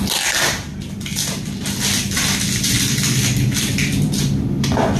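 Small cardboard LED-bulb boxes being handled and opened by hand: irregular crinkling, tearing and scraping of card, loudest about half a second in. A faint steady low hum runs underneath.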